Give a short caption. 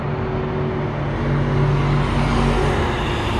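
Interstate highway traffic: a continuous wash of tyre and engine noise from passing vehicles.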